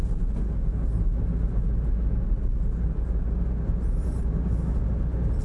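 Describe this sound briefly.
Honda S660's small turbocharged three-cylinder engine, with an HKS Legamax Sports exhaust, and tyre noise while the car cruises at steady speed. It makes a steady, even low rumble.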